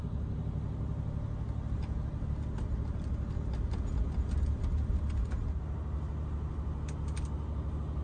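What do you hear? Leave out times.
Steady low rumble of the overnight bus's engine and road noise heard inside the passenger cabin, with a few faint clicks.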